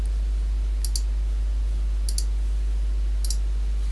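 Computer mouse button clicks, three pairs of short sharp clicks about a second apart, over a steady low hum.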